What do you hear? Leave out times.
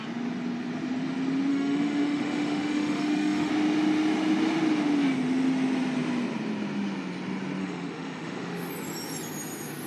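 Garbage truck's engine running.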